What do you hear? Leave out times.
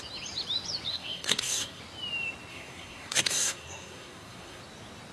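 Smartphone camera shutter sound as selfies are taken.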